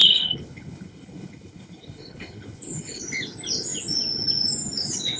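Birds chirping: a loud burst of high chirps at the start, then a quiet gap, then a run of softer, quick twitters from about halfway through.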